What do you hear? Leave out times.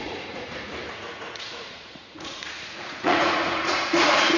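Handling knocks and thumps on a large plywood horn speaker cabinet, five or so, each ringing on with a hollow tone and a long room echo.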